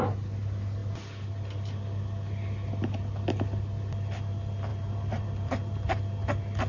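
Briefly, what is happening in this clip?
Flour being sifted through a fine-mesh metal sieve into a glass bowl.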